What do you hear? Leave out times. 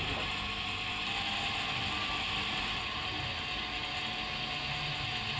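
Model B class diesel locomotive running with a goods train.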